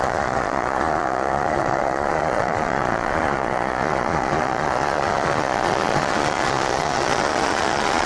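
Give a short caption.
Twin jet engines of an Airbus A350 at takeoff thrust as it rolls, lifts off and climbs away.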